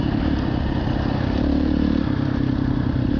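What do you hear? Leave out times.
Dirt bike engine running under way, its pitch climbing and falling as the throttle is worked and gears change.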